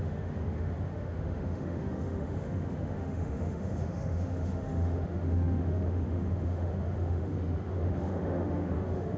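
Steady low rumbling noise, a little louder from about halfway through, with faint high chirping for a couple of seconds early in the middle.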